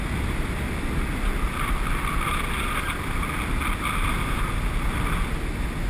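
Wind rushing over the camera microphone of a skydiver descending under canopy: a steady low rumble with a faint hiss.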